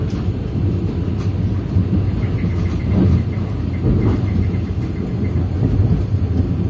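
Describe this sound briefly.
Steady low rumble of a moving train heard from inside the carriage, its wheels running along the rails, with a few faint clicks.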